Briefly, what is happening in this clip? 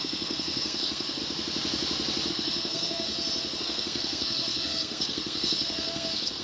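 Vertical band saw ripping mahogany slabs: the mill's drive runs with a steady, fast-pulsing drone under the hiss of the blade in the wood. A short whine comes and goes several times as boards pass through the blade.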